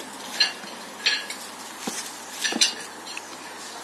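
Scattered light taps and clicks, about five in four seconds: blackberries being picked and dropped into a plastic tray, with the tray knocked as it is handled.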